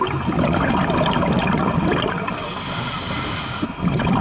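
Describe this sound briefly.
Underwater scuba breathing.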